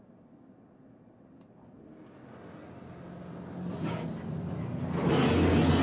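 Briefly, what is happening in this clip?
Automatic car wash heard from inside the car.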